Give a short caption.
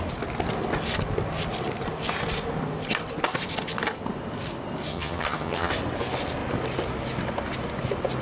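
Skateboard wheels rolling over smooth concrete with a steady rough rumble, broken by several sharp clacks of boards striking the ground.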